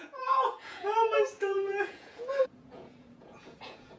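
People laughing in long, wavering bursts for about two and a half seconds. Then the sound drops to quiet room tone.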